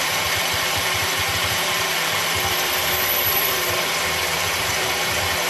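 Small benchtop metal lathe running steadily while a drill held in the tailstock chuck is fed into the spinning workpiece, with a faint wavering high whine above the motor.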